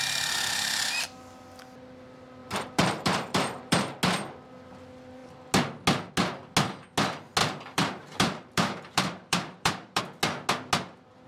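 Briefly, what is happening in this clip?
Angle grinder with a thick cutoff disc spinning up and grinding down fresh welds on a steel patch panel, in several long passes with short breaks.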